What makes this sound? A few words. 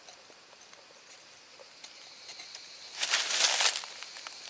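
digging soil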